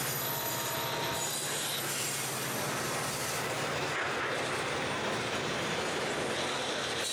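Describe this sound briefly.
Double-stack intermodal container well cars rolling past at speed: the steady loud noise of steel wheels on the rails, with a few short, high wheel squeals.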